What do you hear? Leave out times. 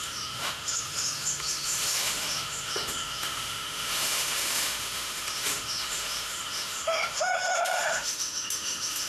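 Countryside sounds: birds chirping in short rapid trills over a steady high insect drone, with scattered clicks.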